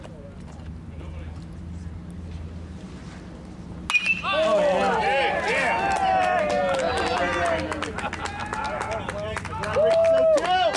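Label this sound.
baseball bat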